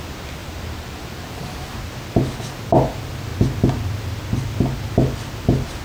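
Dry-erase marker writing on a whiteboard: about ten short taps of the marker tip at roughly two a second, starting about two seconds in, as letters are written.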